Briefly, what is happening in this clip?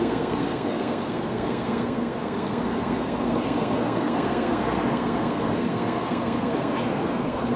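Shinkansen bullet train moving along the platform: loud, steady running noise with a whine in several steady tones.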